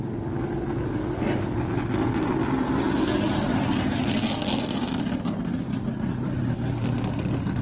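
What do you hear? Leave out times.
Late model race cars' V8 engines running loud and steady, a deep engine drone.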